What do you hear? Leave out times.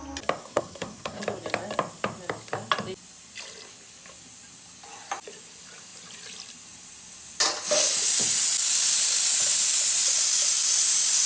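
A metal spatula scrapes and clacks against a steel kadai as pork curry is stirred.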